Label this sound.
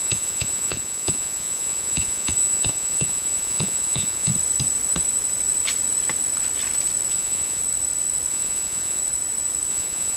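digging tool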